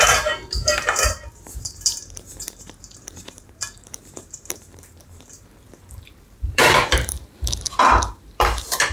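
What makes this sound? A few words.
cookware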